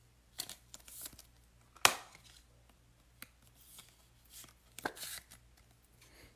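A trading card being slid into a clear rigid plastic card holder and handled. There are a few short plastic clicks and taps, the sharpest about 2 seconds in and another small cluster about 5 seconds in.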